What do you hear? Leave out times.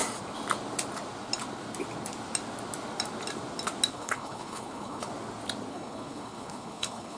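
A person eating with chopsticks from a ceramic bowl: scattered small clicks of chopsticks against the bowl and soft chewing, over a steady low room hum.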